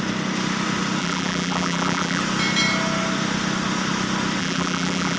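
Hyundai crawler excavator's diesel engine running steadily, a constant hum.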